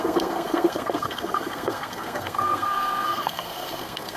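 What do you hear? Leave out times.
Continuous watery crackling and trickling, a dense patter of fine ticks that swells and eases.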